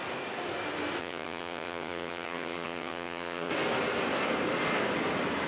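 An airplane passing low overhead: a steady rushing engine noise with no clear tone, slowly growing louder and peaking near the end.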